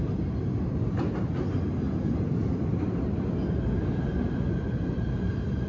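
PATH PA5 subway train pulling into an underground station and running past close by: a loud rumble of wheels on rail with a couple of clacks about half a second in. A high steady squeal joins from about three and a half seconds in as the train slows.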